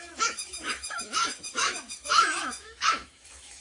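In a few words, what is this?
dog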